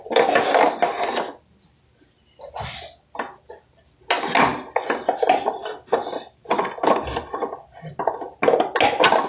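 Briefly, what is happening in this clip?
Wooden beads of a toddler activity cube's bead maze clacking against each other and the wire as they are slid along.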